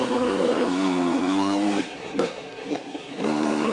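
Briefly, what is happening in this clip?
Husqvarna WR300 two-stroke dirt bike engine revving up and down with the throttle, its pitch rising and falling in repeated pulls, over the rattle and clatter of the bike on rough ground.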